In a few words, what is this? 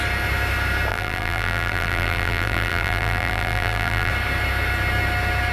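electric reel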